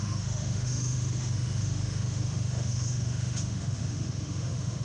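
A steady low motor hum, with a short high chirp that repeats about every two seconds and a single click near the middle.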